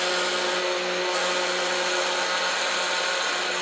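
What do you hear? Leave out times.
MPCNC Primo CNC router milling a wooden sheet: the spindle runs steadily with a whine while its small bit cuts a circle. The higher cutting hiss grows and fades in patches as the tool moves along its path.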